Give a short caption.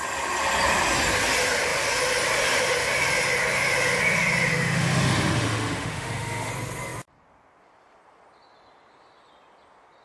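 A loco-hauled passenger train runs through the station without stopping, the rumble of wheels on rail swelling as it nears. The engine hum of its Class 68 diesel locomotive is loudest as the locomotive at the rear goes past.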